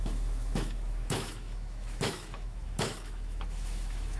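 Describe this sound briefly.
Meat cleaver chopping raw chicken on a wooden chopping block.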